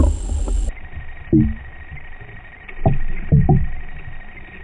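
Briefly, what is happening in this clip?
Muffled sound through an underwater camera: a low rumble with a faint steady high whine, broken by about a dozen irregular sharp knocks and clicks.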